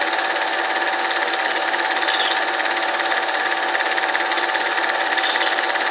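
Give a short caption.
Cine film projector running: a steady mechanical whir with a constant hum and faint, irregular clicks.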